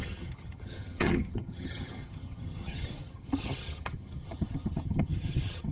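Plastic compost bin lid and hatch being handled and opened: a sharp plastic knock about a second in, then smaller clicks and rattles, over a low rumble of wind on the microphone.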